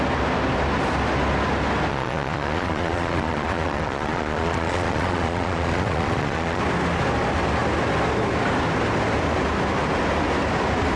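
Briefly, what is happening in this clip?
Steady, loud running rumble of a Mexico City Metro train, an even noise with a low hum underneath and no distinct clatter or squeal.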